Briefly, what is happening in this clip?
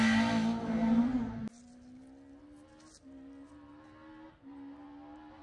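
Rally cars' engines on a tarmac stage, revving hard and climbing up through the gears as they approach and pass. The sound comes in three short cuts, each rising to a loud pass.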